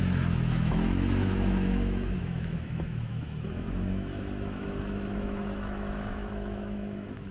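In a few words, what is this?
vehicle engine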